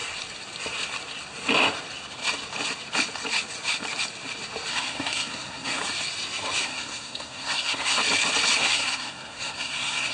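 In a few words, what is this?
rag wiping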